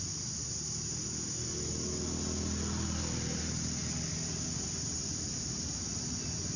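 A steady high-pitched insect drone, with the low hum of a motor vehicle passing in the background that swells about two seconds in and fades after four.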